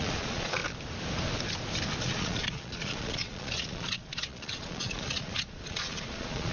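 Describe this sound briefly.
A small trowel scraping and digging in gravel and mud on bedrock.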